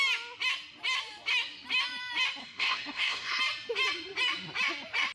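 White cockatoo screeching: a run of about a dozen harsh, loud calls, roughly two a second, ending shortly before the end.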